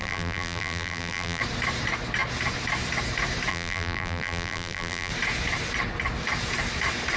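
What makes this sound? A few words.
magnetic stirrer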